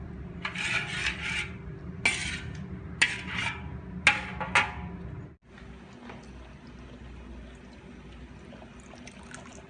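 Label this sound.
stirring spoon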